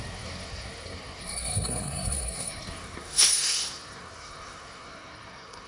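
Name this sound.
garbage truck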